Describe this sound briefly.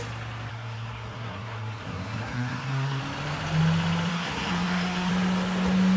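McNeilus rear-loader garbage truck's diesel engine idling steadily.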